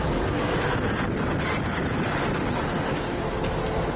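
Kenworth truck driving along an unsealed dirt road, heard from inside the cab: the engine running steadily under a constant rush of road and wind noise.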